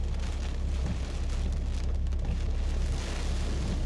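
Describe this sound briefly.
Heavy wind-driven rain pelting a Jeep, heard from inside the cabin. Under it is a steady low rumble from storm winds gusting around 60 mph.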